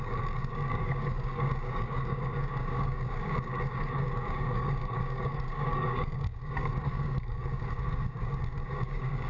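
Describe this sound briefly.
Steady wind rush and tyre-on-pavement rumble picked up by a GoPro mounted on the handlebars of a moving road bike. The low rumble is the loudest part and does not change.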